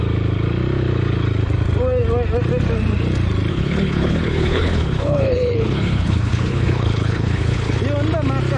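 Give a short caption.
Dirt bike engine running as it is ridden over a rocky track, with a person's voice heard over it.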